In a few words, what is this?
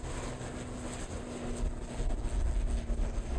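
aircraft engine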